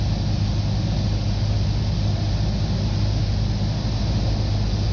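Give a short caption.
Cessna 172's piston engine and propeller droning steadily in flight, with a low hum and a hiss of airflow.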